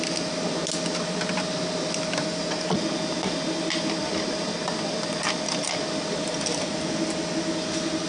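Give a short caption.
Scattered light clicks and taps as small 3D-printed plastic parts are handled, snapped off and set down on a flexible steel printer build sheet, about eight at irregular intervals, over a steady hum with a faint whine.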